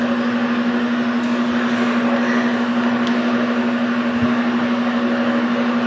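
Steady low electrical-sounding hum over a faint hiss, with two faint clicks about a second and a half and three seconds in.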